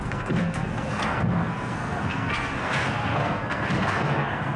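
Ice hockey play: skate blades scraping and carving the ice, with sticks clacking and a couple of sharper knocks about half a second in and again about a second later.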